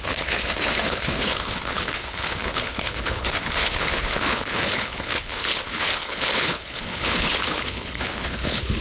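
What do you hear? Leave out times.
Paper packing material crumpling and rustling as it is handled, pulled out of a cardboard shipping box and unwrapped. It makes a dense, irregular run of crinkles and crackles.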